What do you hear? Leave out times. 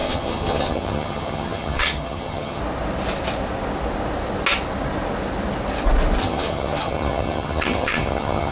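Go stones being placed one at a time on a wooden go board, each landing with a sharp click, about a dozen at uneven intervals. Between the clicks come short rattles of stones being picked from the bowl.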